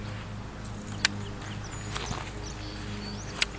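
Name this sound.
fishing rod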